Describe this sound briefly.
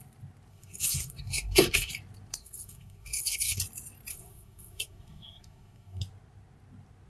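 Clear plastic shrink wrap and packaging crinkling in several short bursts as it is handled, with a few light clicks of hard plastic packaging.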